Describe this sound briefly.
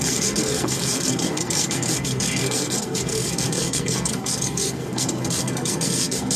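Fishing reel being worked, its gears and ratchet clicking fast and steadily, over a steady low hum from the boat.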